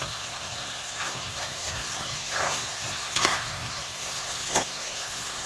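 Spinach and boiled potatoes sizzling as they fry in oil in a pan, while a steel spoon stirs and mashes them. The spoon knocks against the pan a couple of times, about three and four seconds in.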